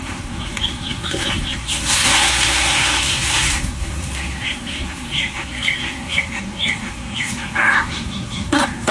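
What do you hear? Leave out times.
Domestic fowl calling: runs of short, quickly repeated calls.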